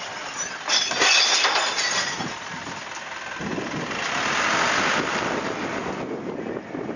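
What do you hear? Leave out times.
Split-compartment recycling truck running at the kerb.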